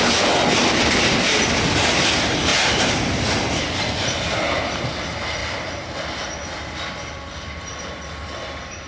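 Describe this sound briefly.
Fuel tank wagons of a freight train rolling past close by, their wheels clacking over the rail joints.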